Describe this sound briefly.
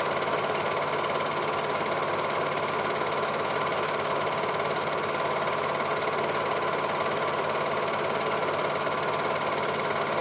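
Cine film projector running: a steady, rapid mechanical clatter from the film-advance mechanism, with a constant motor hum under it.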